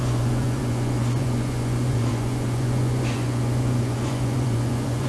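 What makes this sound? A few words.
hum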